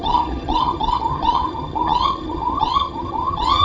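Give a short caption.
Electric guitar through an amplifier making a seagull-cry effect.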